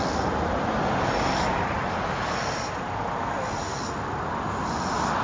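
Outdoor ambience: a steady background hum, with a high-pitched chirping call repeating evenly about every second and a quarter.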